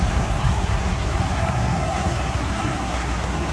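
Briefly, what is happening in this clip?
MÁV M62 diesel locomotive's two-stroke V12 engine running under power as it pulls a freight train of tank wagons away.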